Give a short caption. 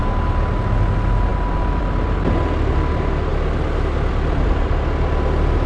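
Tractor diesel engines running steadily, over several cut-together shots.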